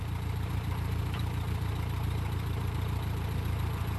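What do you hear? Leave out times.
Old farm tractor's engine running steadily, a constant low drone as it works its front-end loader.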